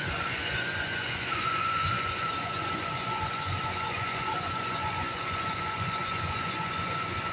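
2007 Chevrolet Silverado engine idling steadily with a steady high-pitched whine over it. The seller says the engine has a bad head gasket.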